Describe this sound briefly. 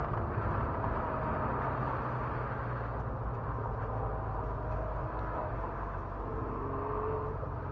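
Porsche 911's flat-six engine running steadily at low speed, heard from inside the cabin, with road and tyre noise.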